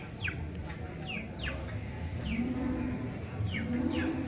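Cattle lowing: two low moos, one about halfway through and one near the end. Over them runs a bird's string of short chirps, each falling in pitch.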